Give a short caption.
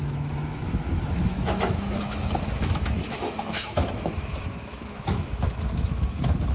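Split-body rear-loader garbage truck's diesel engine running hard with clanks from the bin and hopper while the crew tips a recycling bin.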